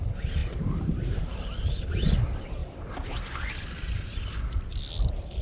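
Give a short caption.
Wind buffeting the microphone on open water, a steady low rumble.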